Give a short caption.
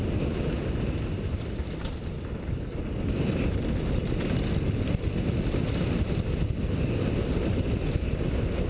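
Wind rumbling over a helmet-mounted GoPro and mountain bike tyres rolling over gravel and packed dirt during a fast downhill run.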